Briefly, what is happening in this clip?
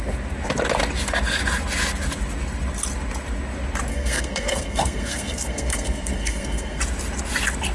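A man biting into and chewing a shuco (Guatemalan hot dog) close to the microphone.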